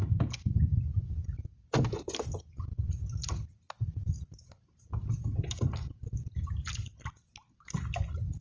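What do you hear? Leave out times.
Wet fishing net being hauled in by hand over a wooden boat's gunwale and a fish worked free of the mesh.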